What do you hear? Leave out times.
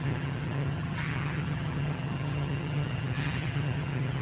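Steady outdoor background noise with a strong low rumble, indistinct distant voices and a few brief animal calls.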